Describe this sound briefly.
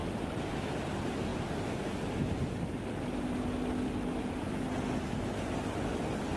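Water rushing steadily down a stepped concrete spillway, a man-made waterfall, in an even splashing rush of white water.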